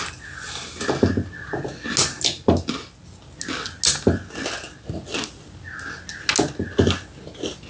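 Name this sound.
abacus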